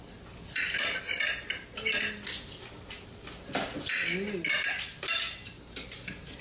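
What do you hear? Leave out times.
Knife and fork scraping and clinking against ceramic plates as food is cut and eaten, in irregular short strokes.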